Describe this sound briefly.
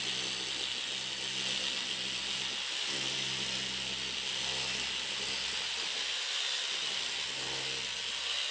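Hand-held electric hammer tool with a flat chisel bit hammering into a red laterite brick wall, cutting a groove to bury electrical conduit.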